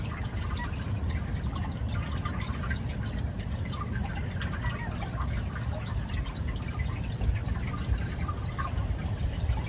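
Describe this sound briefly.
Water pouring through a pond outlet from an upper pond into a lower one: a steady low rush with many small drips and splashes over it.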